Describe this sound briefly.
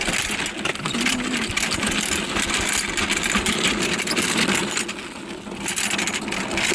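A walk-behind lawn mower, its engine not yet started, being pushed over gravel and asphalt: wheels rolling and the deck rattling steadily.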